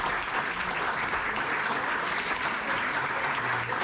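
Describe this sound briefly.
Audience applauding steadily: a dense, even wash of many hands clapping.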